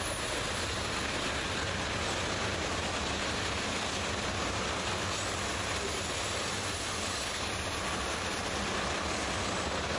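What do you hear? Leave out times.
Freight train tank cars rolling past at speed: a steady rumble and rush of steel wheels on rail.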